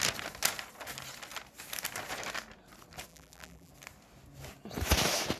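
Notebook paper pages being turned and handled, crinkling and rustling for the first couple of seconds. A louder rustle of paper comes about five seconds in.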